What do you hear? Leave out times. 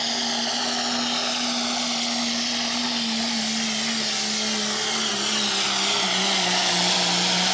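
Diesel pickup engine in a truck-pull run.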